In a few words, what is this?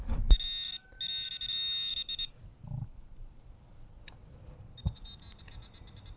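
metal detector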